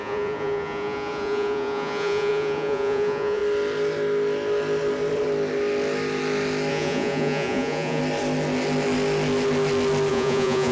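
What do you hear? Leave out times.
Racing speedboat engines running flat out, a steady high drone that grows louder as the boats approach, with a rising hiss.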